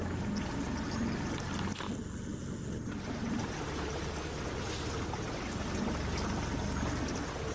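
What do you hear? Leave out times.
Water washing along a small boat's hull, a steady noise with a low rumble beneath it and a few short knocks.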